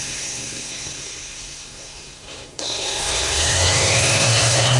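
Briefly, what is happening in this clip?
Electric random-orbit sander running at a steady whine.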